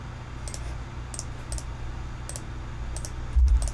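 Scattered computer mouse clicks, about eight over a few seconds, over a steady low hum. A short low thump about three and a half seconds in is the loudest sound.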